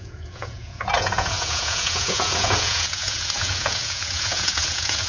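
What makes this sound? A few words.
knife chopping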